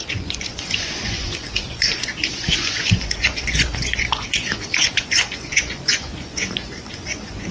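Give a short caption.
A cat chewing and licking soft food off a plate: quiet, rapid wet smacks and clicks of its mouth and tongue, close to the microphone.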